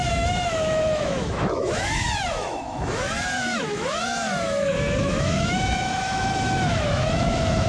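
A high-revving vehicle engine driven hard. Its pitch climbs and falls again and again as the throttle opens and closes. There are quick drops about one and a half, two and a half and three and a half seconds in, then a longer steady stretch at high revs.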